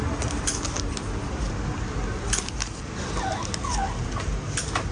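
Steady low rumble with a few sharp clicks and taps scattered through it.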